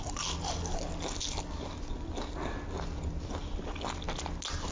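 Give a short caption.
Close-miked crunching and chewing of a fried sesame ball (jian dui), its crisp hollow shell cracking in many sharp crunches one after another.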